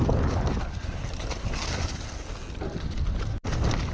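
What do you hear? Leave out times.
Mountain bike (Commencal Meta) descending a dirt forest trail at speed: wind buffeting the microphone over the rumble of the tyres, with frequent rattles and knocks from the bike over the bumps.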